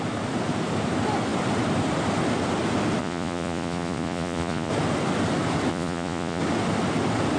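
Waterfall and river water rushing over rocks: a steady, even rush of falling water that carries on without a break.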